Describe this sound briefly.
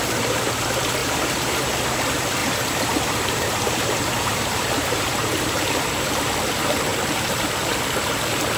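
Small rocky stream flowing over stones and a low ledge in a little cascade: a steady rush of running water.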